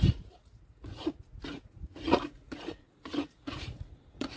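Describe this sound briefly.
Long metal spatula scraping and stirring thick reduced milk around a metal kadhai.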